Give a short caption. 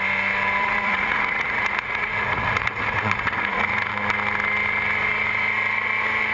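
BMW 2002 race car's four-cylinder engine heard from inside the cabin, running at full throttle, its pitch climbing steadily and dropping back at each gear change.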